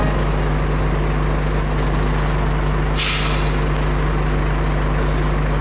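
Setra double-decker coach running at low speed, faint and steady, with one short air-brake hiss about three seconds in.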